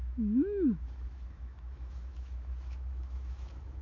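A woman's brief wordless 'mmm', rising then falling in pitch, under a second in, followed by a steady low rumble on the microphone.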